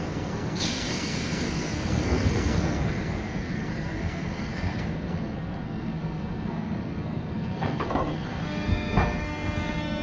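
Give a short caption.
A 201 series electric train running, heard from on board.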